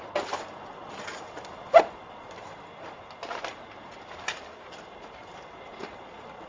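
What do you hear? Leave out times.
Footsteps crunching and knocking on a debris-strewn floor: scattered short crunches and clicks.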